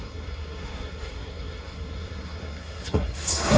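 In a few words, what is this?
gas torch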